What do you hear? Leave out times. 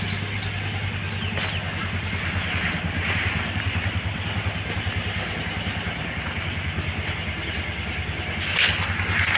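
A steady low engine drone.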